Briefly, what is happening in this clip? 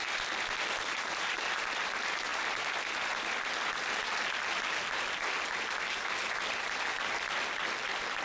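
Audience applauding, a dense steady clapping that starts suddenly and carries on without letting up.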